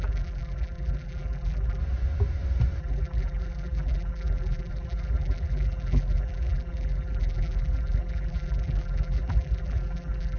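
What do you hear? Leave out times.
Vehicle engine idling: a steady low rumble with a faint constant hum above it.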